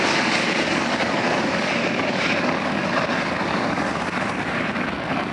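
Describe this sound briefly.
Jet airliner's engines running as it passes along the runway.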